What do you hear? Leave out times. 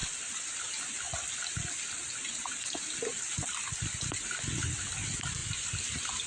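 Light drizzle falling steadily on garden leaves and paving, a continuous soft hiss with many scattered sharp ticks of drops landing close by.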